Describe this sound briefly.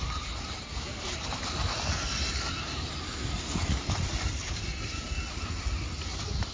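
RC rock crawler with a Hobbywing Fusion Pro brushless motor climbing stone steps, its motor running quietly as the tyres grip and scrabble over the step edges, under steady wind rumble on the microphone.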